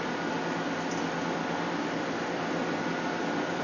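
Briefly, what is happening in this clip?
Hwacheon Hi-Tech 700 CNC lathe running with a steady hum and a constant high whine as its turret travels back to its home position.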